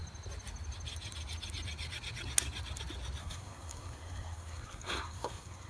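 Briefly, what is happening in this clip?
Carved wooden bow-drill spindle twirled back and forth between the palms.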